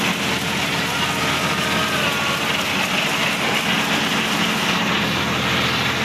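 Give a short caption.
Sonalika DI-50 RX tractor's diesel engine running steadily as the tractor drives across a field, heard from the driver's seat.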